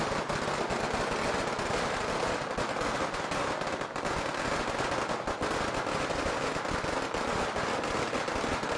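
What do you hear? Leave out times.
A 100,000-shot firecracker string going off on the ground.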